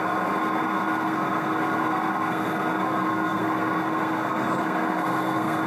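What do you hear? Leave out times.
Steady electrical hum, several even tones held over a low hiss, with a single sharp click a moment in.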